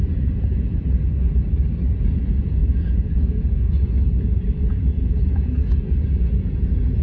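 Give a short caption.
Freight train cars rolling past, a steady low rumble of steel wheels on rail.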